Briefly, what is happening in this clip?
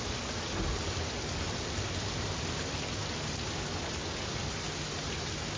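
Heavy rain pouring down with a steady hiss.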